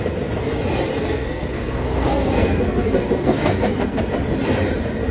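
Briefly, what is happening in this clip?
Double-stack intermodal freight cars rolling past at close range: a steady rumble of steel wheels on the rails.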